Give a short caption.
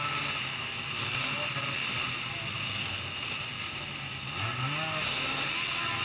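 Snowmobile engine running at low speed, its revs rising and falling in several swells.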